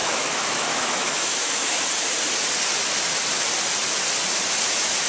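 Waterfall rushing down rock in a gorge: a steady, unbroken hiss of falling water.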